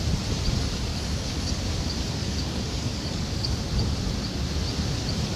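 Night-time outdoor ambience: a steady hiss and low rumble, with a faint high-pitched chirp repeating evenly about twice a second.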